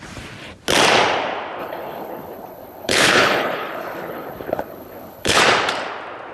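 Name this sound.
pistol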